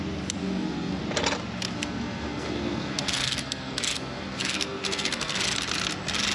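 A ratchet on a spark plug socket clicking in quick runs as the plug is run down its threads in the cylinder head. The clicking grows denser in the second half, over a steady low hum.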